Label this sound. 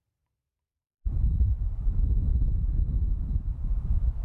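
whisper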